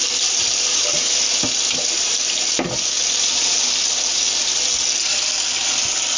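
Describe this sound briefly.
Kitchen tap running hot water in a steady stream into a stainless steel sink and a bowl, with splashing as wet wool yarn is squeezed and rinsed under it.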